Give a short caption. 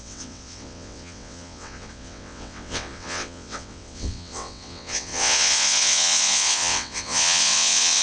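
Battery-powered toy Christmas train (The Classic Rail): a few light clicks and knocks as the cars are handled on the plastic track.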